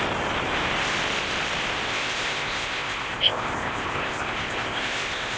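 Steady rushing wind and road noise from a vehicle moving along a highway, with one short sharp click about three and a half seconds in.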